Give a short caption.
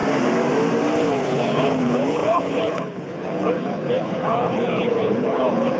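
A pack of winged sprint cars racing on a dirt oval, several V8 engines running at once and overlapping, their pitch rising and falling as they throttle through the turns.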